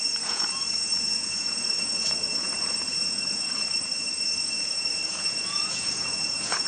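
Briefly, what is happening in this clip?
Steady, high-pitched insect drone holding two pitches, with a few short faint squeaks here and there.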